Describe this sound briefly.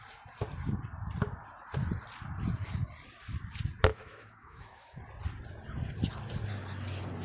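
Repeated low thumps from someone bouncing on a backyard trampoline.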